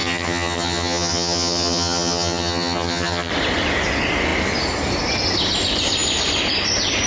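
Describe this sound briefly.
Outdoor ambience: a steady low rushing noise.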